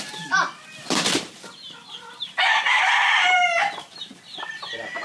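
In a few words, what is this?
rooster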